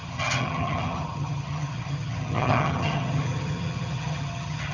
Snow on a wire construction fence
snow storm in Berlin during Radio Aporee Maps workshop. recorded with contact mics